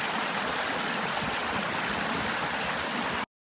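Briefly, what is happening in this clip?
Small mountain stream rushing and splashing over a low rocky cascade, a steady rush of water.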